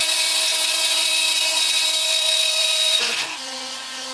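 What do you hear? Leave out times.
Small handheld rotary tool whining steadily as it grinds out the bore of a steel pommel held in a vise.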